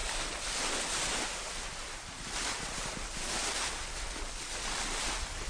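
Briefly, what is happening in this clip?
Wind buffeting the microphone over the rush and splash of water along the hull of a wooden gaff-rigged sailboat sailing hard on the wind in 20+ knots, the water noise surging irregularly as the bow meets the waves.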